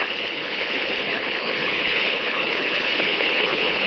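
Mountain bike tyres rolling over a snow-covered track, giving a steady, even rushing noise.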